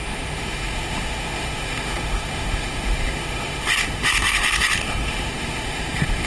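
Airsoft rifle firing a quick burst of about six shots within a second, about three and a half seconds in, followed by a couple of fainter shots near the end.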